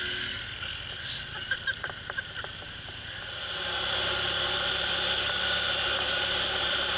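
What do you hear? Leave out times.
ATV engine running steadily while riding.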